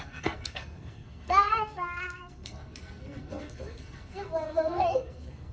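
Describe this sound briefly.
A small puppy whining mixed with a toddler's high-pitched wordless voice.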